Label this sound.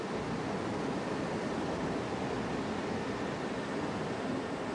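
vehicle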